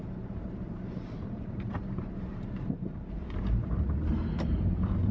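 Inside a moving car: steady engine and road rumble, with a low hum that grows louder about three seconds in.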